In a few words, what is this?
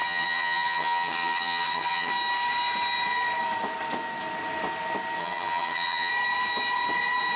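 steam locomotive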